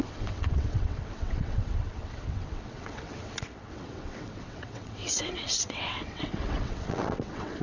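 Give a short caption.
A person whispering.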